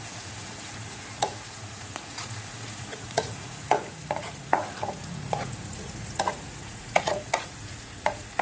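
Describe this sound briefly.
Chopped shallots, garlic and ginger sizzling steadily in hot oil in a non-stick frying pan, being sautéed until crisp. A plastic spatula stirs and knocks against the pan, with irregular sharp clicks for most of the time.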